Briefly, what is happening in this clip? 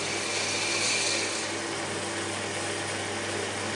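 Shimpo RK10 potter's wheel motor humming steadily, with the soft swish of wet hands pressing and rubbing stoneware clay as it spins.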